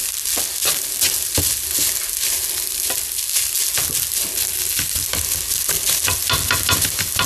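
Spatula scraping and tapping against a frying pan as fried rice is stirred, over a faint sizzle. There is a quick run of louder scrapes about six and a half seconds in.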